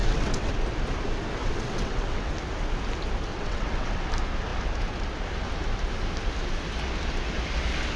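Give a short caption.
Heavy typhoon rain pouring on the street, with strong wind making a constant low rumble under the hiss.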